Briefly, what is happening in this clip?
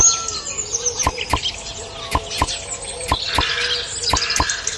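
Birds chirping and singing.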